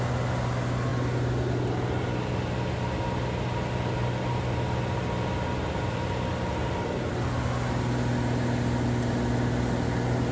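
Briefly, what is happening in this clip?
Single-engine Cessna's piston engine and propeller droning steadily, heard from inside the cabin in flight.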